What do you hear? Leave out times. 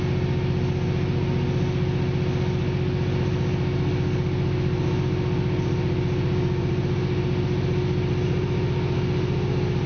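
KiHa 40 series diesel railcar heard from inside the cabin as it pulls away from a station.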